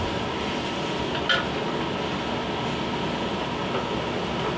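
Steady room hum, with one light click about a second in.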